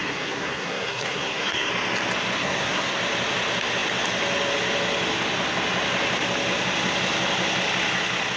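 Amagi Railway diesel railcar running steadily, heard from inside at the front of the car: a constant engine drone and running noise, with a few faint ticks.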